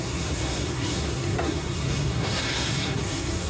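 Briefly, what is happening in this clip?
Restaurant kitchen at work: metal pans, pots and utensils clanking and scraping on steel.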